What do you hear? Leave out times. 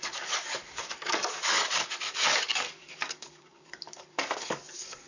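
Packaging being torn and pulled open by hand.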